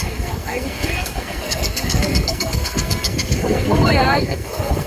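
Chatter of several people talking at once, with one voice standing out near the end. A rapid high-pitched chirping, about ten chirps a second, runs for a second or two in the middle.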